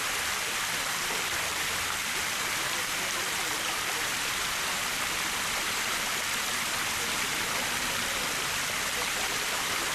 A fountain in the middle of Vokiečių street, Vilnius. Through the constant noise of the fountain, chatter of a group of people and other noises can be heard nearby. Recorded with ZOOM H5.
Vilniaus apskritis, Lietuva